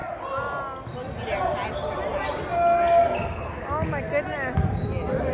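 Basketball dribbled on a hardwood gym floor, over many overlapping crowd voices and shouts.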